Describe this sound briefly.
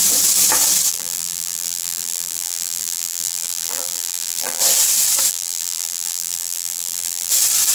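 Chopped green beans, onions and green chillies sizzling in hot oil in a non-stick pan, with a steady hiss. They are being stirred, with scattered short knocks of the utensil against the pan.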